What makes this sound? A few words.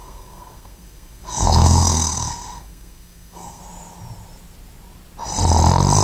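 snoring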